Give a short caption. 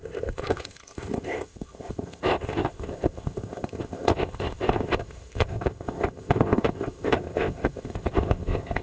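Water churning and splashing against an underwater camera housing.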